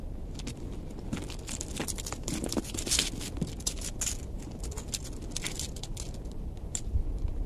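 A cat pawing and scrabbling in dry leaves and loose gravel: quick crackling, rustling scratches, busiest through the middle.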